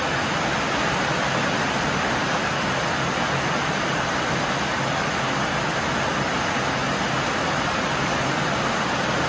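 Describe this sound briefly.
Heavy rain pouring steadily onto a corrugated metal roof and streaming off its edge.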